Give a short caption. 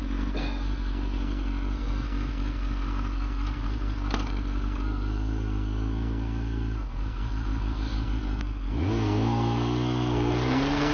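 Kawasaki ZX-10R sport motorcycle's inline-four idling steadily, with a short blip of the throttle.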